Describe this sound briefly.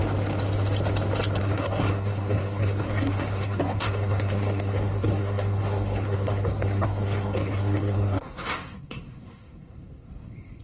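Onions and beef simmering and bubbling in soy-based broth in a metal pan on an induction hob, over the hob's steady low hum, with light clicks of chopsticks against the pan.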